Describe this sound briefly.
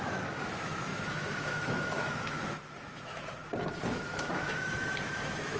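A car pulling up and its engine running at idle.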